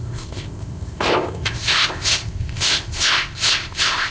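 A broom scrubbing wet cement slurry across a concrete floor bed in quick rhythmic strokes, about two or three a second, starting about a second in. This is the slurry coat being spread before the marble is laid.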